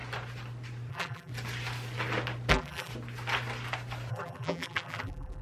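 Newspaper pages rustling and crinkling in irregular bursts as the paper is folded up, with a soft thump about three seconds in. A steady low hum takes over about five seconds in.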